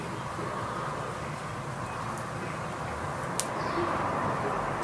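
Outdoor background with a steady hiss, a single sharp click about three and a half seconds in, and a few faint short bird chirps near the end.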